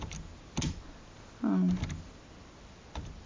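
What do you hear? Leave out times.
Computer keyboard typing: slow, scattered keystrokes at an uneven pace.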